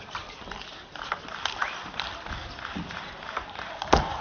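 Table tennis rally: the celluloid ball clicking sharply off the rackets and the table in quick, uneven succession, with a louder thump about four seconds in.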